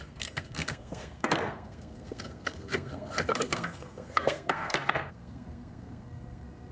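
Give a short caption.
Sheet-metal muffler being handled and worked off a small two-stroke tiller engine, giving irregular metallic clinks and rattles.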